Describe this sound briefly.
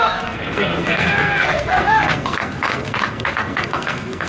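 Loud, drawn-out shouts of voices calling across a baseball field.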